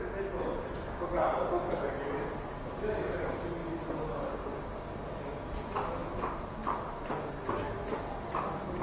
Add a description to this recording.
at the security post of the House of Lithuanian Parliament